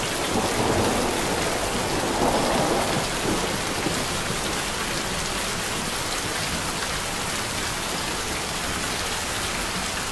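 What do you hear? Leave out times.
Steady rain.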